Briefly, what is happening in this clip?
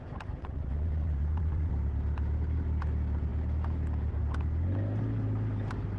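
ATV engine droning at low speed over a rough rocky track, its note stepping up and down as the throttle changes.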